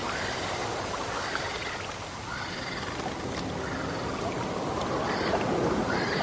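Shallow pond water sloshing and trickling around wading flamingos, with short rising nasal honks from the birds every second or two.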